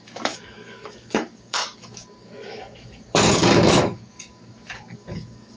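Plastic spice containers being handled: a few light clicks and knocks, then a short, louder clatter about three seconds in.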